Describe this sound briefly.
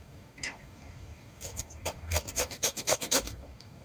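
Feathers being pulled by hand from a scalded hen's carcass.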